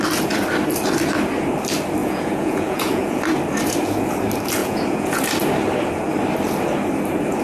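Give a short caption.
Close-up eating sounds: chewing and crunching on fried chicken and fries eaten by hand, with scattered short crackles.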